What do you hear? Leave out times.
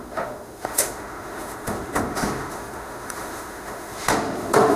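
Irregular knocks, taps and scrapes of parts and tools being handled in a workshop. Rubbing and scraping come first.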